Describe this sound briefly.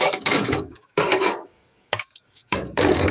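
Plastic toys knocking and clattering against a cupboard shelf as a child rummages through them, in irregular knocks and scrapes.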